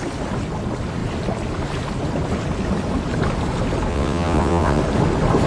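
Water sloshing and splashing, growing slowly louder, as a group of pelicans fish together on open water.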